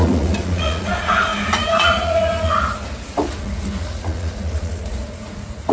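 Wooden spatula stirring thick tomato curry in a nonstick frying pan, with a sharp knock against the pan about two seconds in and a few lighter ones later. Repeated pitched bird calls sound over it in the first half.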